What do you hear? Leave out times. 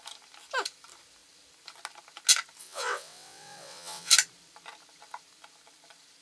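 Small screws being turned in by hand with a screwdriver, giving irregular short squeaks and clicks.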